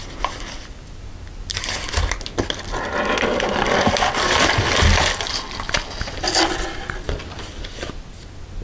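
Packaging being handled, crinkling and tearing for several seconds, with a single thump a little past halfway.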